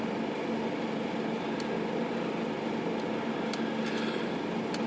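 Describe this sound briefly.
A steady mechanical hum, unchanging throughout, with a few faint clicks from a portable typewriter's carriage and margin parts being moved by hand.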